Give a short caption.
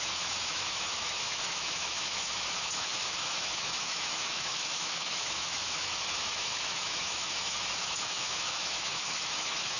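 Steady rain: an even hiss of many falling drops, with occasional sharper ticks of single drops.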